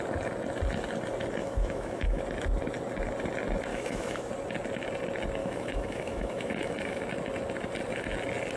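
Wooden-wick candle in a glass jar crackling as it burns: faint, irregular sharp pops, several a second, as the wick spits sparks.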